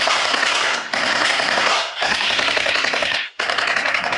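ARONCLUB Glock 17-style electric gel ball blaster firing full-auto: five bursts of about a second each, rapid rattles of shots with short breaks between them. It is shooting strong and fast.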